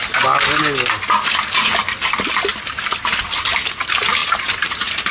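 Live shrimp flicking and splashing in shallow water in a net while hands sort through them: a dense, continuous crackle of small wet splashes and clicks.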